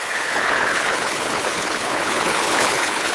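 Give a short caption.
Racing kart at speed: a steady rushing noise of wind and the running kart, with the sound swelling now and then.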